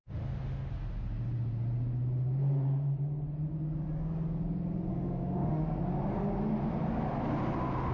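Chrysler 300 heard from inside the cabin while driving. The engine note climbs slowly as the car gathers speed, under a steady rush of tyre and road noise that swells in the middle.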